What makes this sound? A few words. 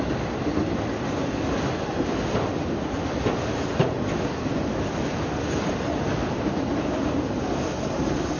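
freight train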